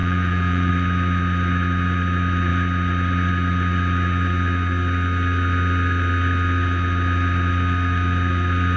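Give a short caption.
Light plane's piston engine and propeller running steadily in flight, a constant even drone picked up by a camera mounted on the plane, with wind rush over it.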